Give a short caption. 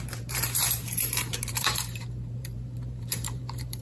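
Light handling noise: scattered small clicks, taps and rustles as a rifle barrel with a gas block is turned over in the hands.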